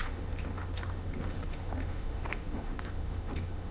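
A person chewing a mouthful of noodles close to the microphone, with wet mouth clicks and smacks scattered through, over a low steady hum.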